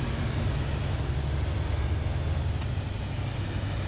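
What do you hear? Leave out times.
Steady low drone of a vehicle's engine and tyre and road noise, heard from inside the cab while driving along the highway.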